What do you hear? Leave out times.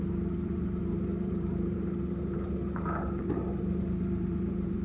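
Steady low hum of an idling engine, even in level throughout.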